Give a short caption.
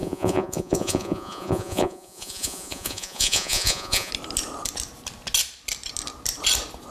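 Small metal bar clamp being slid and tightened on a wooden molding: irregular clicks and knocks of the jaw moving along its steel bar and the handle being turned, with wood knocking against wood.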